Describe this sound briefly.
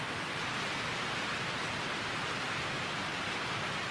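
Steady rushing wind over the onboard camera microphone of a Mini Talon fixed-wing FPV plane in flight, with no distinct motor tone.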